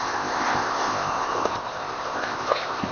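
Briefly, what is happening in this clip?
River water gurgling and lapping in a steady wash, full of small bubbling blips.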